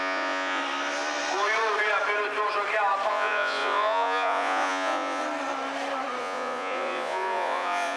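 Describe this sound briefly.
Rallycross car engine revving hard and changing gear, its pitch rising and falling over and over, with some tyre squeal.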